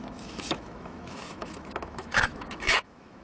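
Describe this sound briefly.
Tools and a small metal tin being handled on a table: several short clatters and scrapes.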